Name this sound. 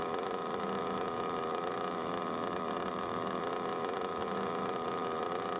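model engine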